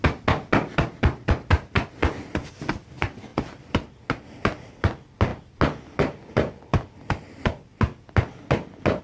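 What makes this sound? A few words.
hand percussion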